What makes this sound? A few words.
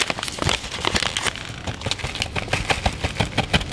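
plastic bag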